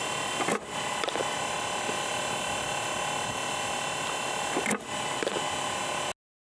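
A fastpitch softball struck by a bat in bunting practice: two sharp knocks about four seconds apart, each followed about half a second later by a second knock, over a steady outdoor hiss. The sound starts and stops abruptly.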